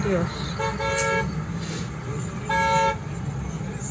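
Two short car horn toots, each about half a second long and about two seconds apart, over a low steady rumble of traffic.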